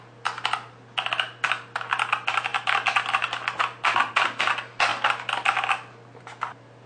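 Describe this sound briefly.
Fast typing on a Motospeed CK104 mechanical keyboard with Outemu Red linear switches.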